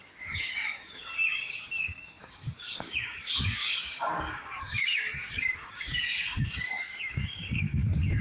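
Many small birds chirping and twittering, with scattered short low knocks; a low rumble comes in near the end.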